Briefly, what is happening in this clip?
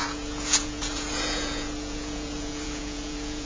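Pencil drawn in straight lines along a plastic set square on paper: three short scratching strokes.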